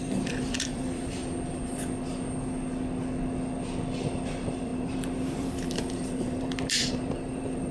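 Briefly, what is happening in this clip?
Handling of a Vargo Triad alcohol stove as it is lit.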